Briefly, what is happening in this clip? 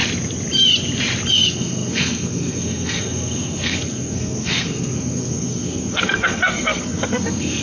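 Outdoor lake ambience.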